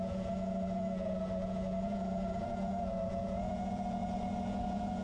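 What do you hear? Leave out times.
FPV quadcopter's brushless motors and propellers whining steadily from on board, the pitch wavering up and down with the throttle.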